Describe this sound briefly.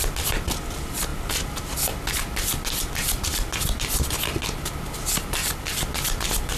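A deck of tarot cards being shuffled by hand.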